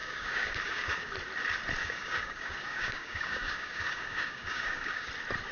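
Icy lake water sloshing and splashing around legs as people wade into the shallows, with irregular low knocks.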